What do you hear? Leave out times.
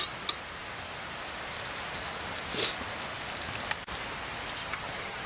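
Eggs and sausages sizzling in a No. 3 Griswold cast iron skillet over a small wood-fired stick stove: a steady hiss with a few sharp clicks now and then.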